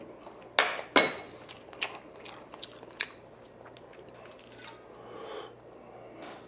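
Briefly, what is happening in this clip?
A person eating close to the microphone: wet chewing and smacking on a mouthful of bibimbap, with a scatter of short sharp clicks.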